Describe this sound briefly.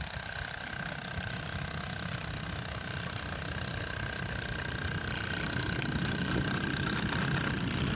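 Small-scale live-steam locomotive running on a garden railway track, rumbling along the rails.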